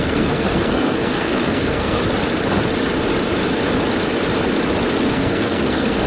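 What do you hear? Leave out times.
DL2 motor draisine running steadily along the rails, a loud, even engine drone with a steady hum that does not change speed.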